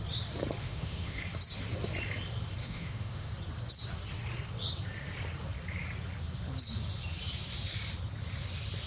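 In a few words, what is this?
bird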